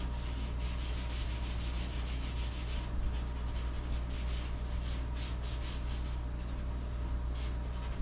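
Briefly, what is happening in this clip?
A marker being drawn across a printed photo: a run of short scratchy strokes with a pause here and there, over a steady low hum.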